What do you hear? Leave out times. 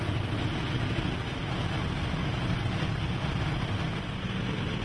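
Steady cockpit noise of a Beechcraft King Air's twin turboprop engines and rushing airflow during a steep, fast descent: a dense, even drone with most of its weight low down.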